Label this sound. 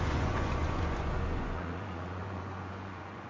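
van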